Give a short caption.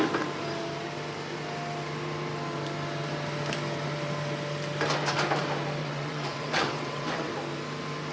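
Hitachi hydraulic excavator running.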